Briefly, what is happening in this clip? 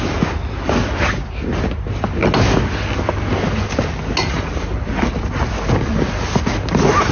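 A fabric seat cover being pulled and tugged over a vehicle's rear bench seat: rustling cloth with scattered knocks and sharp clicks.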